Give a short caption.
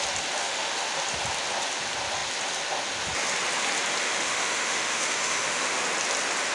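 Heavy rain falling steadily on trees, leaves and muddy ground, a dense even hiss.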